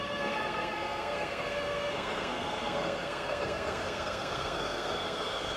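A steady loud rumble with several sustained, horn-like tones held over it; the tones shift pitch about half a second in.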